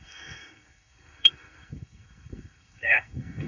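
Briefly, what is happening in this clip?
Handling of a homemade steel pipe shotgun's parts: low rustling and scraping.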